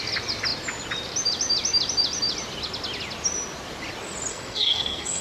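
Birds singing faintly: quick runs of short, high, falling chirps in the first few seconds, with another call near the end.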